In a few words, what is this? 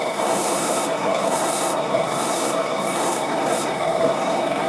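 airbrush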